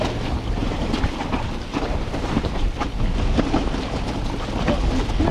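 Wind buffeting the action-camera microphone over a steady low rumble, with many small clicks and rattles, as of a mountain bike rolling over a rough, wet trail.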